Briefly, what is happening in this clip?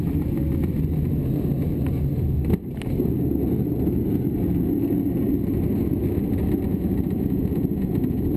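A glider rolling on its wheel along a paved runway after landing, heard from inside the cockpit as a steady low rumble from the wheel and airframe, with two brief knocks.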